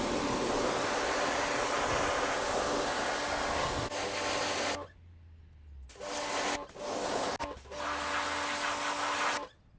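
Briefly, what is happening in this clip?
Pressure washer spraying a hard water jet onto a stainless steel exhaust pipe, rinsing off the stainless steel cleaner: a loud hiss of spray over a steady pump hum. The spray stops and restarts a few times.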